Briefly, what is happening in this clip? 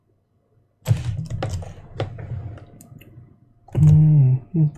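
Typing on a computer keyboard.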